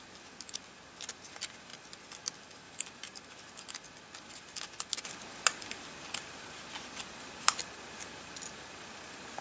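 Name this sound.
paper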